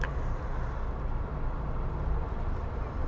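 Car engine and tyre noise heard from inside the cabin while driving: a steady low rumble.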